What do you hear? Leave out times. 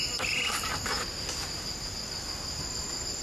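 Insects trilling in a steady, high-pitched drone.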